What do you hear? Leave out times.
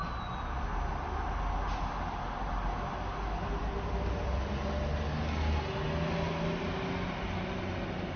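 Street traffic noise.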